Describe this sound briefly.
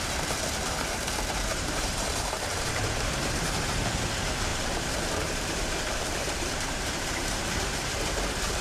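Concrete pumper truck's engine running steadily while it pumps ready-mix concrete through the hose.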